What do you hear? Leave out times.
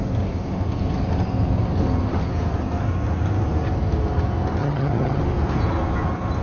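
Interior running noise of a VMZ-5298.01 Avangard trolleybus under way.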